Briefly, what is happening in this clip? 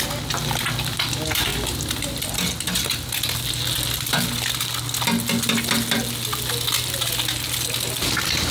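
Food frying and sizzling on a hot flat-top griddle, with frequent sharp clicks and scrapes of metal utensils, over a steady low hum.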